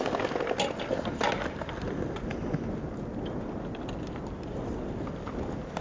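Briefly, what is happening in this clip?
Outdoor ambience.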